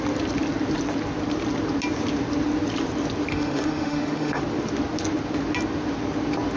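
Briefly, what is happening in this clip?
Stew of chicken gizzards, potatoes and carrots simmering and bubbling in a pot, over a steady low hum, with scattered light clicks and taps.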